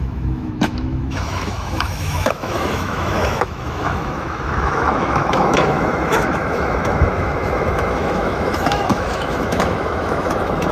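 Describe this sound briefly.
Skateboard wheels rolling over concrete, with a series of sharp clacks from the board striking the ground.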